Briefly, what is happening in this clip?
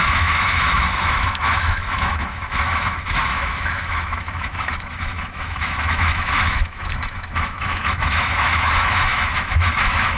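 Wind buffeting the camera's microphone during a mountain-bike ride over a rocky path, a steady rumbling rush.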